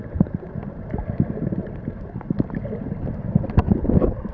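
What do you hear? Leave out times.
Underwater sound from a camera submerged in shallow sea water.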